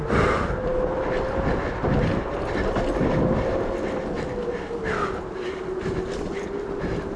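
Onewheel electric hub motor whining at speed on a rough off-road descent, its pitch lifting slightly early on and dropping a little about five seconds in. Tyre rumble and repeated knocks from the bumpy dirt run underneath.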